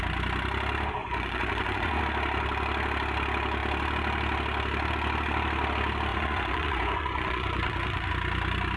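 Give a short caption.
Massey Ferguson 135 tractor engine running as it pulls a three-disc plough through the soil.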